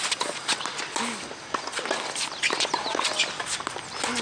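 Tennis ball struck by rackets and bouncing on an outdoor hard court during a baseline rally: a series of sharp pops, the loudest about a second in, about two seconds in and near the end, with the scuff of tennis shoes between.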